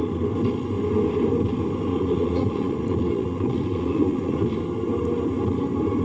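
A column of tanks passing in a parade: a steady, dense low rumble of engines and tracks.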